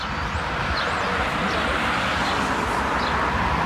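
Road traffic with an approaching Ikarus 250.59 bus's diesel engine, a steady engine and tyre noise growing slowly louder, with small birds chirping over it.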